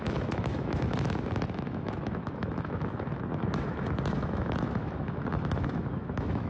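A fireworks display going off in a dense, continuous barrage: many overlapping bangs and crackles over a steady rumble.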